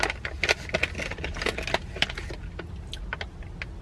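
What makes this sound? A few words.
snack bag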